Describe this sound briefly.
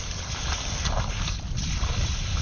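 A dog digging and pawing in a muddy puddle at a holed garden hose, with continuous splashing and sloshing of water and mud.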